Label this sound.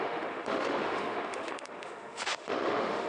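fireworks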